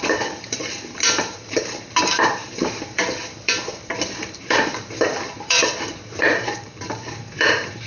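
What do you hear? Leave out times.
A utensil stirring ash gourd pieces and onions around a hot metal pan.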